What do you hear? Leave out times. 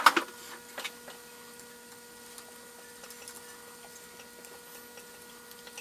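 Scattered clicks and taps of hands handling a small plastic switch box, its wiring and screws.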